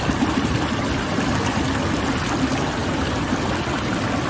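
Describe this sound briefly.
Small shallow mountain stream trickling over rocks and through tussock, a steady rush of running water.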